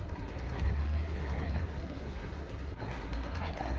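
Low rumble of road traffic, a heavy vehicle passing in the street, loudest about a second in.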